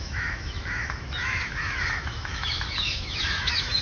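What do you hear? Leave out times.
Several birds calling at once, a busy chorus of short, repeated calls and chirps, over a low steady rumble.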